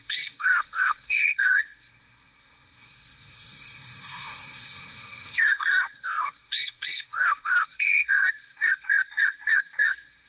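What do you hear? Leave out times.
Laughingthrush (khướu) singing bursts of loud, clear whistled notes, many swooping downward.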